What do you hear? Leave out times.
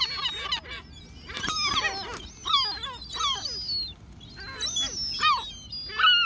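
A crowd of greylag geese and gulls calling, a dense run of short repeated calls with a few brief lulls.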